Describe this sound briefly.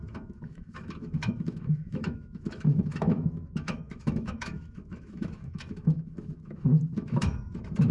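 Screwdriver working the mounting screw of a furnace's hot-surface igniter in a cramped burner compartment: dense, irregular metal clicks and scraping, with handling and rubbing noise.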